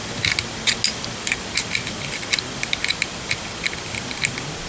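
A string of light, irregular metallic clicks from a small steel wrench against the slipper clutch nut and shaft as the nut is unscrewed off a Traxxas Rustler 4x4 slipper clutch.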